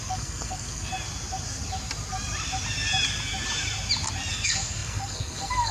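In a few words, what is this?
animal calls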